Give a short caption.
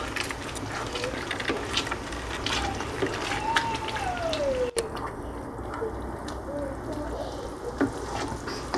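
Wooden spoon stirring a thick cream, pesto and tuna sauce in a frying pan: wet sloshing and light scraping with scattered clicks.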